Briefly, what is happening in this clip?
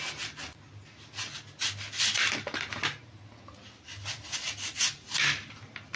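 Kitchen knife slicing a green apple on a plastic board.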